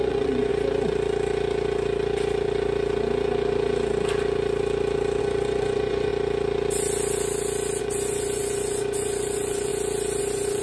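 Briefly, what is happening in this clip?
Air compressor supplying a paint spray gun's hose, running steadily with an even drone.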